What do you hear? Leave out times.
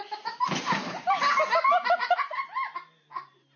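People laughing hard in several bouts with short pauses between them.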